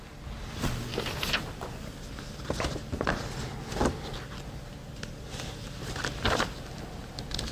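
Scattered light knocks and rustles of handling and shifting about in a meeting room, over a faint steady hum.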